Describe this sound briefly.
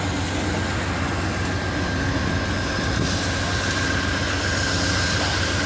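Steady low hum and rumble of a standing Amtrak Coast Starlight train at a station platform, with a few brief louder bumps.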